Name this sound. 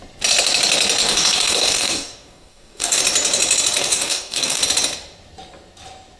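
power tool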